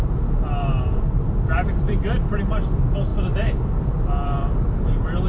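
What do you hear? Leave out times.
Steady drone of a car's engine and tyres heard from inside the cabin at highway speed, with a man's voice talking over it.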